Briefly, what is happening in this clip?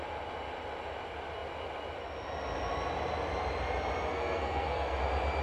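Pair of Illinois Central diesel-electric locomotives rolling slowly by, their engines running steadily.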